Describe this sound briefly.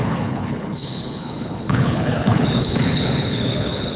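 A basketball being dribbled on a sports-hall court, the bounces echoing in the large hall, with short high squeaks from players' shoes on the floor and voices calling during live play.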